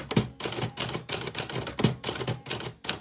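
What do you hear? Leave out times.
Manual typewriter being typed on.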